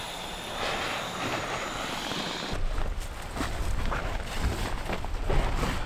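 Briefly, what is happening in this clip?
Wood campfire crackling and popping, with many sharp snaps at irregular intervals.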